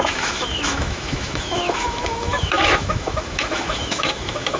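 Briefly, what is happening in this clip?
Chickens clucking, with sharp clinks of a metal spoon knocking against a large cooking pot as greens are stirred.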